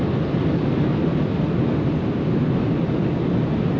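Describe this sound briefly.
Mercedes-Benz E 200 W211 driving at speed on the autobahn: a steady rush of tyre, wind and engine noise, holding even with no rise or fall in pitch.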